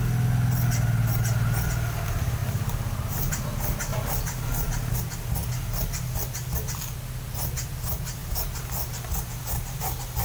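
Large tailoring scissors cutting through blouse fabric, a faint run of short, irregular snips, over a steady low hum.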